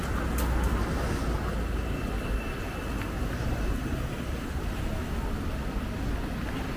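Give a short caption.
Outdoor city street ambience: a steady low rumble of traffic with a few faint clicks.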